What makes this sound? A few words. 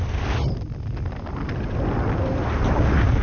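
wind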